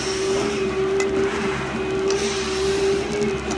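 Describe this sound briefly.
Steady motor hum from a stair-climbing exercise machine.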